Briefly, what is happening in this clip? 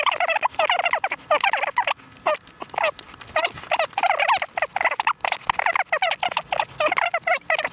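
Rapid, high-pitched chattering voice, like speech played back fast with the low end gone, mixed with light clicks of metal latch parts being fitted together.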